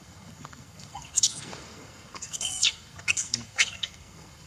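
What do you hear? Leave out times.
Young macaque screaming in shrill, wavering cries of distress while being pinned down by another monkey.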